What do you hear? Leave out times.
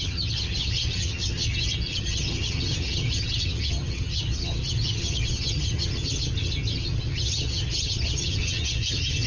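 A flock of small songbirds, finches and sparrows, chirping and twittering many at once, without a break, over a steady low rumble.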